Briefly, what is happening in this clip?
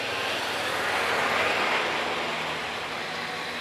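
A motor vehicle passing close by on a paved road.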